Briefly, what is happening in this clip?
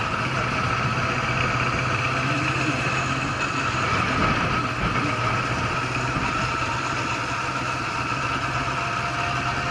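Honda CB750 inline-four engine running on the move.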